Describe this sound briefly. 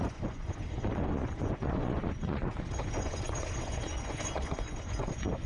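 Gravel bike riding over a rutted, rocky dirt road: wide knobby tyres crunching on loose gravel, with a constant clatter of knocks and rattles as the steel frame and fittings jolt over stones and ruts, over a steady low rumble.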